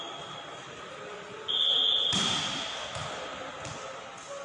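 Referee's whistle blows a short steady blast, cut off by a loud smack of a volleyball echoing through the sports hall. A couple of lighter ball impacts follow.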